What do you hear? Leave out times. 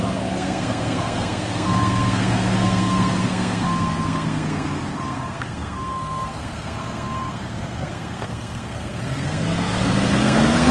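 SkyTrak 8042 telehandler's diesel engine running as the machine drives.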